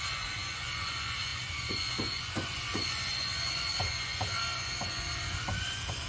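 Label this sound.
power tool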